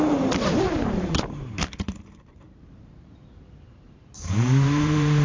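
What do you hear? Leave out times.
Racing quadcopter's brushless motors (Cobra 2000kv on Gemfan 6045 props) whining. The pitch drops and wavers as the quad comes down.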